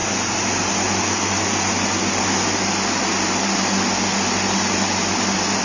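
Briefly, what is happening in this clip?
Aquarium equipment running steadily: a constant low hum with an even hiss over it, as from the tank's pump and moving water.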